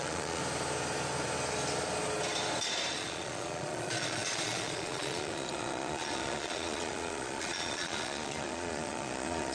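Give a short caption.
Six-head beer bottle filler being worked: brown glass bottles clink and knock as they are loaded under the filling heads and taken off, over a steady machine hum.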